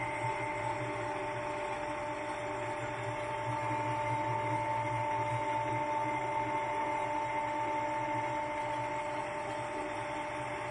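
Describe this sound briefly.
SEMIRAL SM 45 radial drill running with its spindle turning and the automatic power feed lowering the quill: a steady gear whine over a motor hum.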